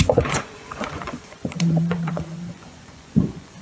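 A few sharp plastic clicks from a fine-tip pen being handled and uncapped, then faint light ticks of the pen against the paper. A low steady hum comes in for about a second partway through.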